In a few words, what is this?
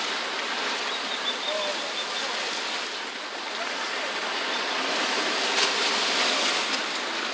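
ocean waves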